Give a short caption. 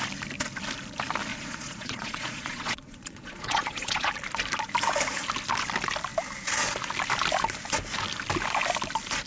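Soft sand-cement chunks crumbling in the hands, grit and lumps pouring and trickling into a tub of water with small splashes and sloshing.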